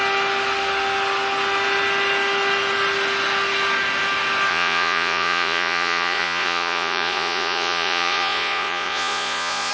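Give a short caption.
Electric plunge router running at a steady high speed, a constant whine over a dense hiss.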